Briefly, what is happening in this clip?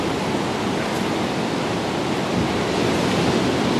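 Steady wash of ocean surf breaking on the shore.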